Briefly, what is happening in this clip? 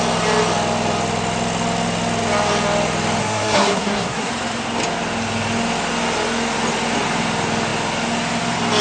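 2004 Toro Z-Master commercial zero-turn mower's 27-horsepower Kawasaki liquid-cooled engine running steadily.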